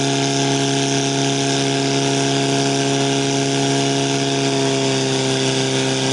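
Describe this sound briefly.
Engine of a portable fire pump running hard while it pumps water through the attack hoses.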